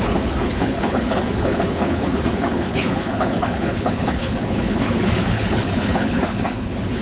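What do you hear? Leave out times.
Reading & Northern freight train's cars rolling past, with wheels clicking over the rail joints.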